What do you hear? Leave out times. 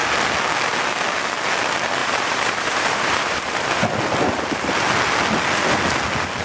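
Torrential rain pouring steadily onto a flooded street and pavement, a dense hiss of falling water.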